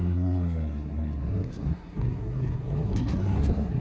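Motor vehicle engine running with a steady low hum, dipping briefly about two seconds in, with a few faint clicks after that.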